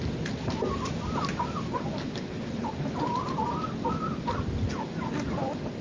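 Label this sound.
chicken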